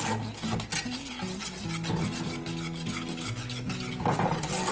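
Wire whisk stirring and scraping a thick flour-and-milk paste (tangzhong) in a small metal saucepan as it cooks into a paste: a steady rasp of quick strokes, with a louder scrape about four seconds in.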